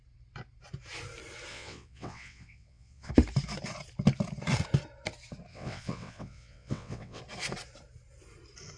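Comic books being lifted out of and shuffled against each other in a cardboard box: rustling and scraping of paper and card with light knocks, busiest from about three to four and a half seconds in.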